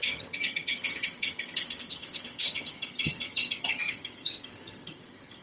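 Drawing compass swinging its pencil lead across paper to mark an arc: a quick run of light, scratchy ticks, with one soft knock in the middle, stopping about a second before the end.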